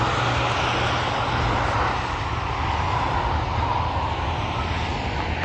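Steady, distant engine drone with a low hum underneath.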